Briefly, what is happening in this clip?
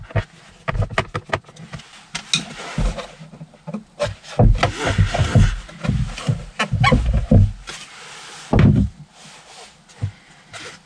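A screwdriver turning screws out of the hard plastic base of a Shad SH58X top box: runs of small clicks and ticks.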